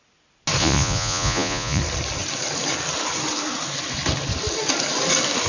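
Chicken liver and masala faintly sizzling in a metal pot as it is stirred with a spoon, starting abruptly just under a second in. A couple of light clicks of the spoon against the pot come about five seconds in.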